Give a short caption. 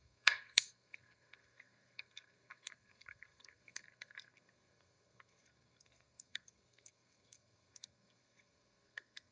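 Small screwdriver clicking and scraping on the screws of a TrackMaster toy train coach's wheel chassis, with scattered sharp clicks and clinks as small parts are handled and set down on a table.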